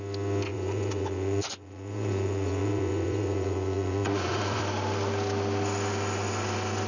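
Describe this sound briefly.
Milling machine running steadily.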